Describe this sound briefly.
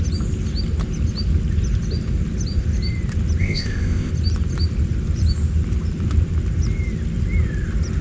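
Birds calling from the mangroves.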